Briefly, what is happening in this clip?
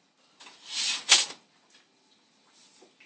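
Metal Bucky cassette tray of an X-ray table being handled: a sharp clack.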